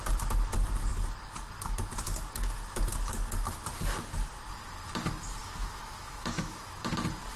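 Light, irregular clicking of computer keyboard keys and a mouse, with a few sharper clicks in the last three seconds, over a faint low hum.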